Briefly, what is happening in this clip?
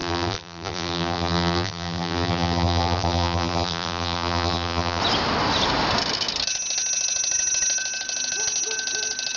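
Antique mechanical spit roast's brass gear train running: a fast, steady clatter of meshing teeth.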